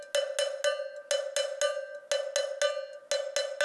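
Handheld cowbell struck with a stick in a steady repeating rhythm, about four strokes a second, some strokes brighter than others. Each stroke rings on the bell's single pitch, which carries on between strokes.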